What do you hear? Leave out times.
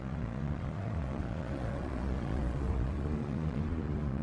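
Busy multi-lane road traffic: car and motorcycle engines running and tyres rolling in a steady hum.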